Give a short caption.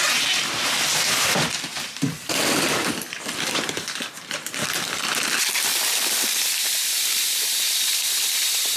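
Clear plastic wrapping of a vacuum-packed mattress crinkling and rustling as it is pulled open.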